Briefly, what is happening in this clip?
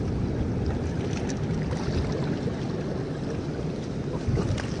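Steady wash of sea water against shore rocks, with a couple of faint clicks.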